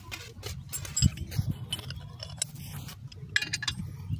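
Metal clinks and scrapes of a socket wrench on clutch pressure plate bolts as they are tightened in stages, a little at a time. The clicks are irregular, with a quicker run of them about three and a half seconds in.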